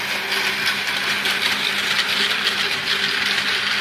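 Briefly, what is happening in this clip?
Tomy Plarail battery-powered toy trains running on plastic track: a steady hum from the small motors and gearing under a continuous rattle and clatter of the plastic wheels and wagons on the track.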